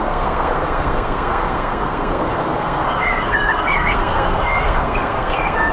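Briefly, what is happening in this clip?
Wind blowing in gusts that swell and ease, with faint, scattered bird chirps over it.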